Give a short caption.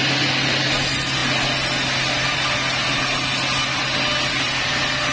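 Large vertical band-saw mill running and cutting through a teak log: a steady hiss of the blade in the wood over a low, even motor hum.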